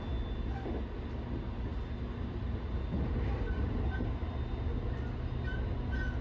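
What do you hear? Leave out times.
Running noise inside a passenger car of a JR East E217 series commuter train at speed: a steady rumble of wheels on rail with a faint whine, and now and then a click of the wheels over a rail joint.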